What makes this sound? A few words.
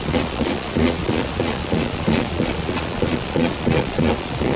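squeegee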